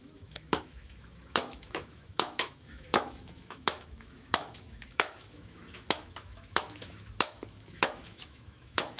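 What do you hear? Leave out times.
Steel axe bit being honed by hand on a wet flat sharpening stone: quick, even back-and-forth scraping strokes with a brief pause.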